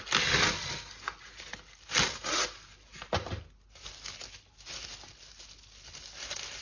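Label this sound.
cling film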